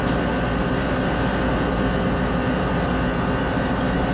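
Steady whirring machine noise with a faint hum, even in level throughout.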